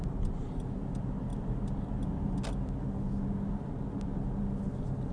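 Steady road and engine noise inside a moving car's cabin: a low hum, with faint light ticks and one brief click about two and a half seconds in.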